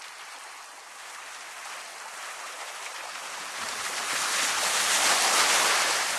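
Sea waves washing against a rocky shore: a steady hiss of water that swells into a louder surge about four and a half seconds in, then starts to ebb.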